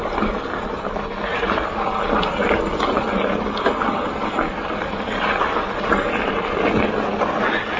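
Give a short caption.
Electric mountain bike rolling over a rocky dirt and gravel trail: a steady crunch of knobby tyres on dirt and stones, with scattered small clicks and knocks of the bike jolting over rocks.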